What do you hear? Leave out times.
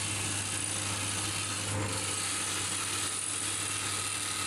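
SOOSAN STD14E top-hammer drill rig drilling rock, its TD45 hydraulic drifter hammering and turning the drill string over the steady run of the rig's engine.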